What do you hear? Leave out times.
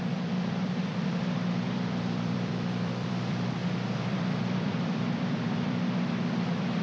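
Steady hiss and low hum from an old videotape's audio track, with no clear event standing out above it.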